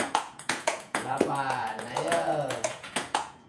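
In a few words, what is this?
table tennis ball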